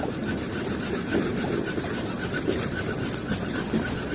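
Abu Garcia C3 baitcasting reel being cranked steadily: a faint gear whirr with a light regular tick about four times a second as braided line winds onto the spool. The reel is working under load from a heavy bigbait pulling hard on the retrieve.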